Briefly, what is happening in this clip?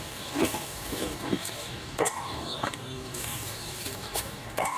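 Cleaver chopping lemongrass stalks on a round wooden chopping board. There are scattered single chops.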